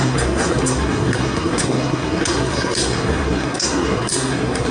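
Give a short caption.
Eating sounds of someone eating rice and mutton curry by hand: chewing, with short irregular clicks and smacks throughout, over a steady low background hum.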